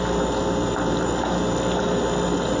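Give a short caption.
Fish moqueca stew bubbling and sizzling steadily in a clay pot with the burner off, still boiling on the heat the clay holds.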